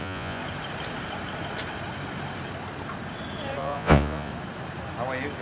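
An SUV's car door shuts with one sharp thud about three and a half seconds in, over a steady background of vehicle engine noise.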